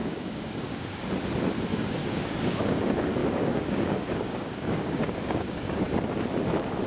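Strong wind buffeting the microphone over the continuous wash of breaking waves, with the rush rising and falling in gusts.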